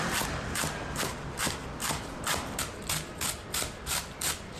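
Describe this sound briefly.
Kitchen knife chopping green onions on a plastic cutting board.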